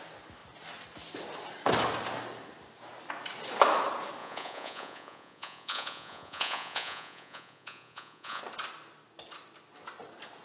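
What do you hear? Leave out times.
A key fumbling at a front-door lock, struggling to find the keyhole: many short clicks, taps and rattles of metal against the lock and door.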